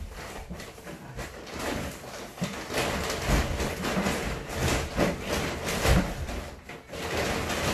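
Large woven-plastic storage bag rustling and scraping as it is shoved onto the top of a wooden wardrobe, with a couple of dull knocks.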